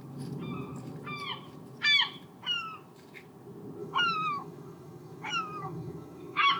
Sound effects > Animals
Some seagulls fly overhead squawking. Recorded on a back-garden in a small town in the UK. Afternoon of saturday 12-Apr-2025. Sunny, temperature ~18C, slight breeze. Noise reduction applied in Audacity to remove airplane and distant traffic noise.
field-recording, bird, Dare2025-05